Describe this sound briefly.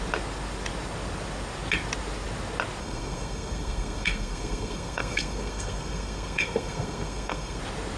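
Homemade solar mini Stirling engine clicking as it runs slowly.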